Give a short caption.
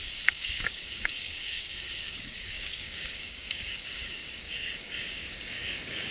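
Mountain bike riding over a dirt trail strewn with dry leaves: tyres crunching and the bike rattling over the ground.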